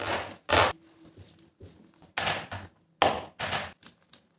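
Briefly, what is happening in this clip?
Irregular clicks, knocks and rattles of hand-tool work: a plastic screwdriver-bit case being handled and a hand screwdriver driving screws into a wooden stool and board.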